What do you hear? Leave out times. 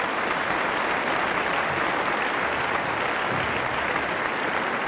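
Crowd applauding.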